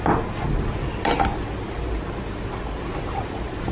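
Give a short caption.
White plastic rice paddle scraping and tapping against a stainless steel mixing bowl while cooked rice is mixed.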